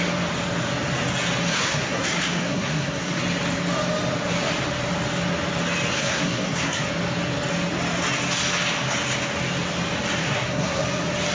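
ERW steel tube mill line with a flying cold saw cut-off running: a steady machine hum with a constant mid-pitched tone, and short hissing, clattering bursts every one to two seconds.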